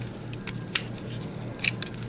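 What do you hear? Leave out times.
Light clicks and taps of small plastic toy parts being handled as a replacement knee piece is fitted onto a Transformers figure's leg.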